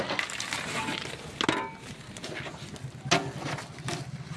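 Irregular knocks and clatter of hard objects, loudest about one and a half seconds in and again just past three seconds.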